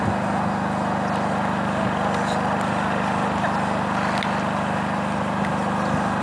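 Steady low machine hum, like a distant motor running, over an even outdoor hiss, with one sharp click about four seconds in.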